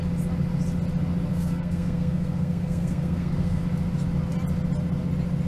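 Interior sound of a Class 156 Super Sprinter diesel multiple unit, its underfloor Cummins diesel engine giving a steady, loud drone with a constant whine above it.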